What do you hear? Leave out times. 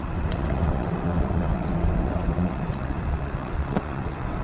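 Insects calling.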